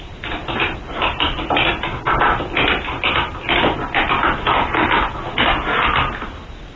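Ratchet tie-down strap being cranked tight, a quick run of light clicks, about four a second, that stops near the end.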